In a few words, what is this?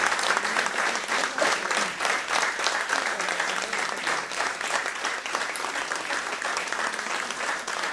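applause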